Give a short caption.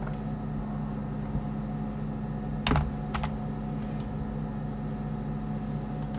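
A handful of separate computer keyboard keystrokes.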